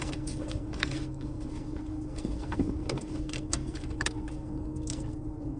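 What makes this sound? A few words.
plastic bag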